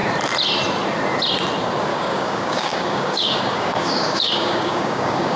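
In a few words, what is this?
bird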